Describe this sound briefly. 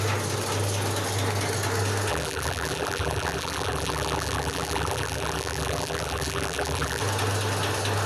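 Automatic incense-stick (agarbatti) making machine running: a steady motor hum under fast, continuous mechanical clatter as it coats bamboo sticks with paste.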